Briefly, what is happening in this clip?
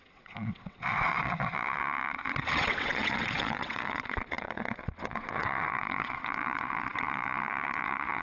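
Surf washing around a camera held in the shallows, heard muffled and bubbling from underwater.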